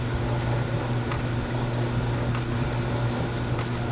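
Working cutaway chassis of a 1965 Chevrolet Corvette running on its display drive: a steady low hum with faint, irregular clicking from the turning gears and moving parts.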